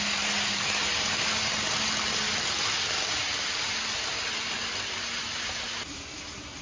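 Kato N-gauge 683 series 4000 model train running past on the track: a steady rushing noise of wheels on rails with a faint motor hum. It drops off suddenly about five and a half seconds in as the train passes.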